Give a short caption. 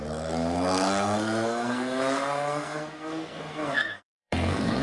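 Volkswagen Polo GT's engine and exhaust under hard acceleration.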